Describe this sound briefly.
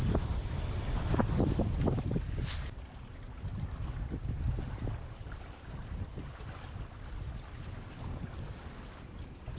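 Strong wind buffeting the microphone in a low, gusting rumble.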